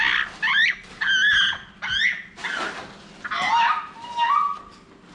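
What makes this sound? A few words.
parrot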